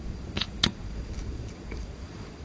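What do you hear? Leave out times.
Small glitter cosmetic bottles and their caps clicking and tapping as they are handled, opened and dabbed onto slime in a glass dish: a few sharp, separate clicks.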